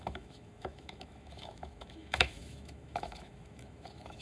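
Irregular light clicks and taps from hands handling a cardboard album box and its bubble-wrap packing, with one louder sharp knock about halfway through.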